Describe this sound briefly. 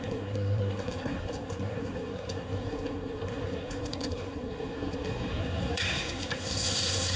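Scattered metal clinks and taps as a steel flange and tools are handled and fitted at a lathe.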